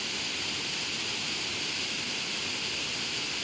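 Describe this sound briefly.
Water pouring over a concrete dam spillway, a steady rushing noise.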